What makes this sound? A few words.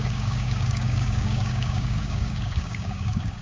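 stream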